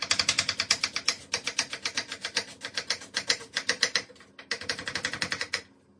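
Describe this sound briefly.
A chef's knife thinly slicing a red onion on a white plastic cutting board: rapid, even knife taps against the board.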